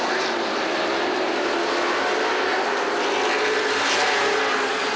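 Pro Truck race trucks' crate V8 engines running at racing speed around a short asphalt oval, a steady engine drone, with one truck passing a little louder about four seconds in.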